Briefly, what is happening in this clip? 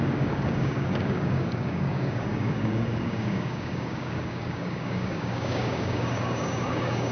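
Car road noise heard from inside the cabin: a steady low engine hum under tyre and road rush.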